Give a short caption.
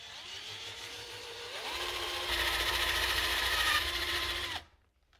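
Cordless drill boring through a thin metal bracket plate.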